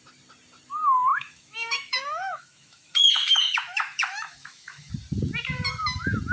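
Indian ringneck parakeets calling: gliding whistled notes and squawks, the loudest harsh calls about three seconds in, then softer warbling whistles. A low rough noise runs under the second half.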